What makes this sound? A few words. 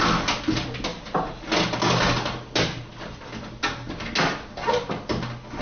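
aquarium equipment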